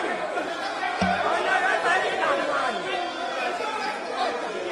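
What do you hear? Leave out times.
Many voices talking over one another in a parliamentary chamber: members chattering and heckling while the house is out of order.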